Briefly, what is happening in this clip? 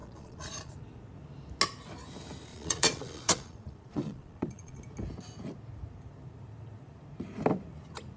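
Metal spoon clinking against a bowl and a ceramic mug, with the mug set down on a table: a scattered series of sharp clinks and taps, a few ringing briefly.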